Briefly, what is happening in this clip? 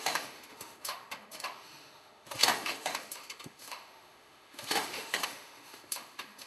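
An automated heat-sink assembly machine cycling.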